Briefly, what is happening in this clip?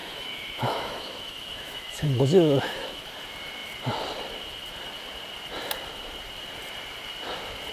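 A steady high-pitched insect drone from the forest, with scattered knocks and rattles from a bicycle riding over a rough, cracked road.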